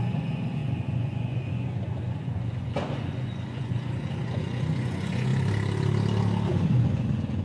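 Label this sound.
traffic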